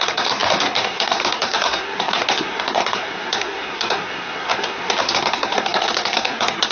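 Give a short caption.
Computer keyboard being typed on in quick runs of keystrokes.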